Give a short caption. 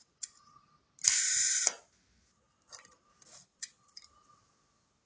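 Sharp clicks and two short scraping rasps from a Soviet FED-3 35mm rangefinder camera being handled with its back off, its metal parts fitted and slid against each other.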